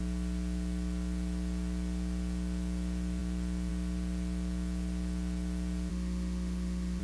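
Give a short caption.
Steady electrical mains hum with faint hiss on an otherwise empty soundtrack.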